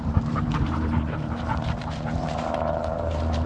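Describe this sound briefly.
A dog panting hard in quick rhythmic breaths as it runs, heard close up from a camera mounted on its back.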